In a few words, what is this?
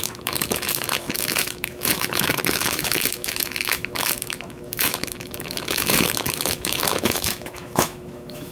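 plastic bag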